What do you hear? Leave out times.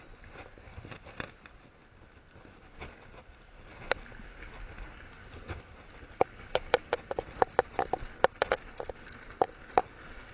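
Electric mountain bike rolling fast down a rough gravel lane.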